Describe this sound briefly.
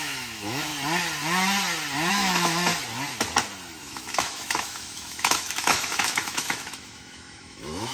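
Chainsaw cutting steadily under load.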